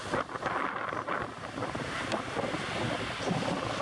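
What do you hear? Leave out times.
Strong wind buffeting the microphone over the steady wash of breaking surf, gusting unevenly throughout.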